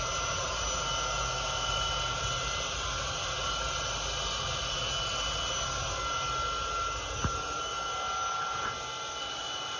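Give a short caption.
Steady hum of a powered-up vertical machining center, with a few held high whining tones.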